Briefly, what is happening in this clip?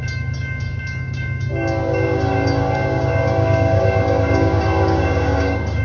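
Mechanical railroad crossing bell ringing rapidly and steadily while an approaching BNSF freight train's locomotive horn blows the crossing signal: long, long, short, long. The low rumble of the oncoming locomotive grows louder throughout.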